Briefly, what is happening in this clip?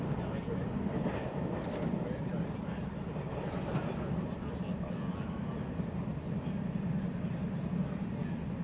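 A commuter train running at speed, heard from inside the carriage: a steady low rumble of wheels on rail with scattered clicks and knocks from the track.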